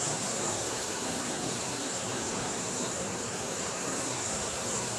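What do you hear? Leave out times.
Fast, shallow mountain river rushing over a rocky, boulder-strewn bed: a steady, unbroken whitewater rush.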